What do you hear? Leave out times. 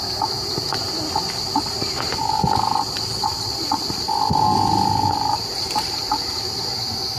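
A steady, high-pitched drone of insects with no break.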